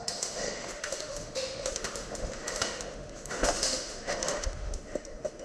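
Airsoft gunfire: about a dozen sharp clicks and snaps at irregular intervals, the loudest a little past the middle.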